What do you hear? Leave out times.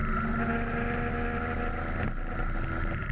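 Vespa scooter engine running hard off-road, its pitch rising and falling again and again with throttle and gear changes, with frequent short knocks over rough ground.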